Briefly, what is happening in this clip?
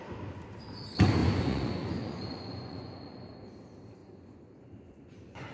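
Badminton rally in a large hall: racket strikes on the shuttlecock and footfalls on the court.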